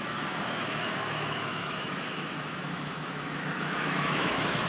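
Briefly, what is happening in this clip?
Vehicles passing on a road, two of them swelling and fading by, with an engine tone rising slowly in between.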